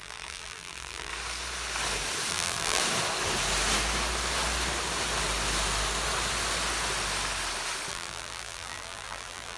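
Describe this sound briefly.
SsangYong Korando SUV driving past through a muddy, waterlogged track: a rush of tyres splashing through puddles over a low rumble.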